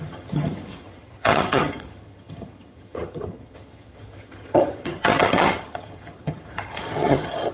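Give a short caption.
Kitchen clatter: cups and crockery being handled and set down on a wooden table.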